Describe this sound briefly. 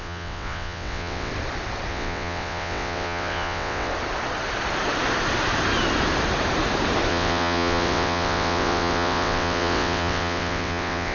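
Ocean waves washing on a shore.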